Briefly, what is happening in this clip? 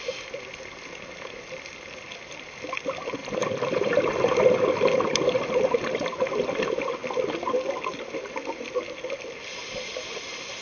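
Underwater sound of a diver's exhaled air bubbling out, heard through the camera's housing: a steady hiss.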